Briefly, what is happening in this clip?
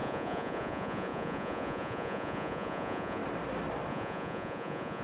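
Steady machinery noise on a drilling rig's drill floor.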